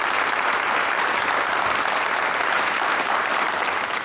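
Audience applauding, with dense, even clapping that dies away near the end.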